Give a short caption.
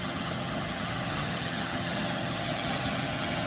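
Claas Lexion combine harvester running steadily under load while harvesting rapeseed: a constant, loud machine drone.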